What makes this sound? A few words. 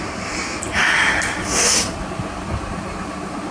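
kiss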